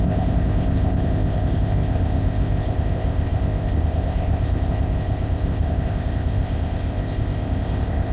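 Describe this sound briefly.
Bosch Serie 6 front-loading washing machine spinning its drum fast: a steady low hum that grows louder through the spin.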